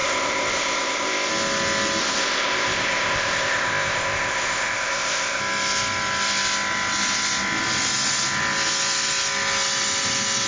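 Portable airbrush's built-in mini compressor running with a steady whine while air hisses from the nozzle. A series of short, louder spray puffs comes as dots are sprayed one after another. Near the end the motor cuts out for a moment and starts again.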